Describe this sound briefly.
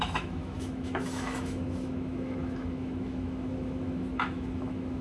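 A kitchen knife clinking and tapping against a glass cake plate while slicing a pound cake: about a dozen short, sharp clicks at irregular intervals, over a steady low hum.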